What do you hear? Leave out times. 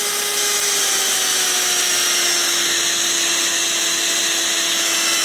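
Vintage 140-watt electric hand mixer running unloaded with its beaters fitted: a loud, steady motor whine.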